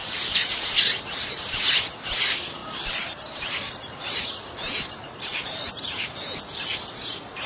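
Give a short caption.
Sayaca tanager nestlings begging for food.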